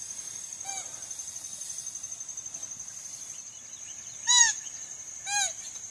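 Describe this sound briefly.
Squeaky dog toy squeaked as the dog bites it inside the bucket.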